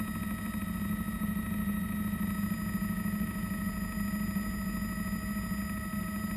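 Bell 206 JetRanger helicopter heard from inside its cabin in flight: a steady drone from the rotor and Allison 250 turbine, with a few high, steady whining tones over it.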